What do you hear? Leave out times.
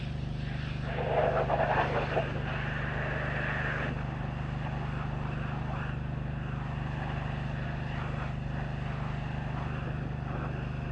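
A pressure washer's engine runs with a steady low drone while the wand's water jet hisses against a semi-truck's wheel and cab.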